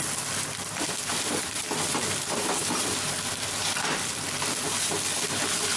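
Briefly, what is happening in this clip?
Fried rice sizzling in a frying pan as it is stir-fried, with a flat spatula repeatedly scraping and clicking against the pan.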